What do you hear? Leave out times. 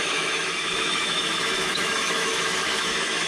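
Milling machine spindle running steadily while its cutter makes spring passes back through a 1-inch hole in a ring-knife blank, with no change to the depth of cut.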